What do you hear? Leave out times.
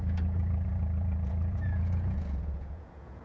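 A vehicle engine straining under load as it pulls on a chain hooked to a rusted car body. Its pitch dips and recovers a couple of times.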